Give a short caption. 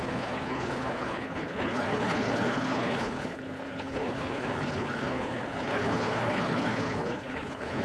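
Compact tractor's engine running under load, its pitch rising and falling.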